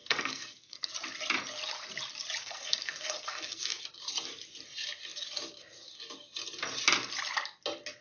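Silicone whisk beating a thin molasses, flour and water batter in a stainless steel pot: irregular liquid sloshing and swishing strokes, which turn into a quick series of strokes near the end.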